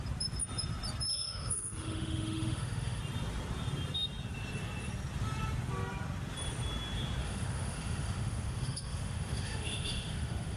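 Jammed city traffic of scooters, motorcycles and auto-rickshaws: a steady low rumble of engines with short horn toots scattered throughout, one lower horn held for under a second a little after one and a half seconds in.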